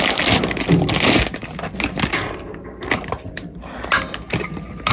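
Clear plastic zip-lock bag crinkling as it is handled and opened, then scattered small clicks and knocks of handling, with one sharp click about four seconds in.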